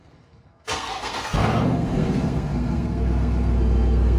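2020 Dodge Charger Scat Pack's 392 (6.4-litre) HEMI V8 cold-started: the starter cranks briefly about half a second in, then the engine catches with a loud burst and settles into a deep, steady idle.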